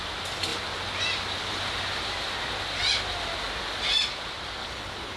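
Steady hiss of falling rain, with a handful of short bird calls over it; the loudest calls come about two and a half and three and a half seconds in.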